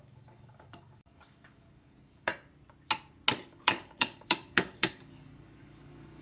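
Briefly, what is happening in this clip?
Sharp metallic clinks and knocks of metal striking metal.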